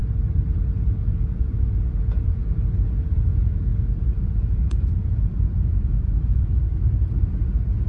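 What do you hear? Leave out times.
Steady low rumble of a container ship under way, heard inside the wheelhouse, with a thin steady hum above it and a few faint ticks.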